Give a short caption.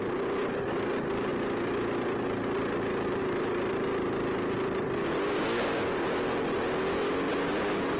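Racing karts' small engines running.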